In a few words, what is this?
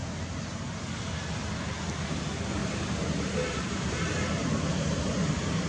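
background noise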